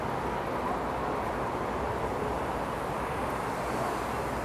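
Steady city traffic noise: a continuous, even rumble and hiss of road vehicles.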